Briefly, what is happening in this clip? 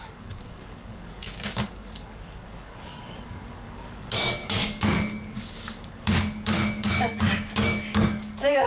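Kitchen knife chopping garlic on a wooden chopping board.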